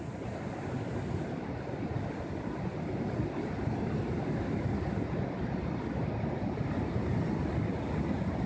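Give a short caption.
Štrbački buk waterfall and the Una river's rapids in high water after rain: white water rushing loudly and steadily.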